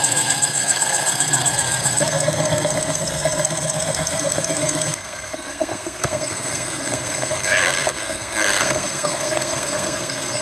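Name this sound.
engine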